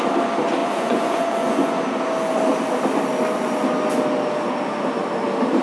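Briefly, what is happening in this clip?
Fukuoka City Subway 2000 series train heard from on board while running: a steady rumble of wheels on rail under a steady whine.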